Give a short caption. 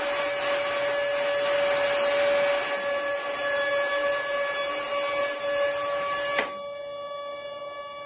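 800 W CNC router spindle whining steadily while its bit mills into a wooden board.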